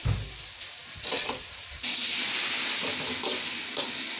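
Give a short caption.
A spoon stirring and scraping a pan of cooking jackfruit toffee mixture in many short, uneven strokes.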